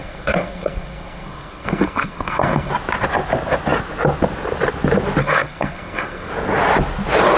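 Hands handling a plastic storage box and sticker sheets: a run of light clicks and taps with some rustling, then a short swish near the end.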